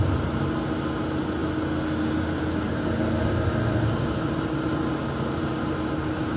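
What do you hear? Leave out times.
Steady workshop background hum with a few small knocks and clicks as wire ends are screwed onto an electric motor's terminal block.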